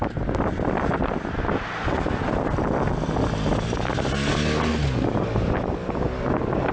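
Motorcycle engine passing close by, its note dropping in pitch as it goes past the middle, with wind buffeting the microphone.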